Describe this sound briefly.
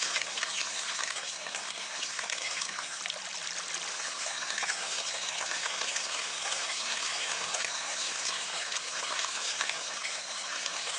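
Running stream: steady trickling, splashing water that does not change over the whole stretch.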